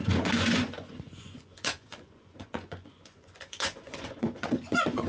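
Hollow plastic ball-pit balls knocking and clicking as small children handle them, a few separate light knocks a second or two apart.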